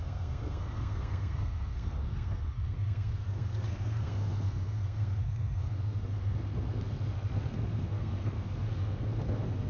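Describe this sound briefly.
Loud, steady wind rumble on the microphone of a camera moving fast down a mountain road.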